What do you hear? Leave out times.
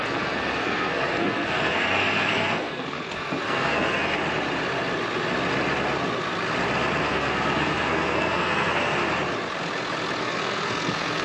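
Diesel engine of an old Ford OBS crew-cab pickup running as the truck drives slowly forward.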